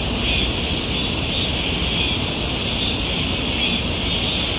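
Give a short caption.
Steady chorus of summer insects, a high-pitched pulsing drone that never lets up, over a low background rumble.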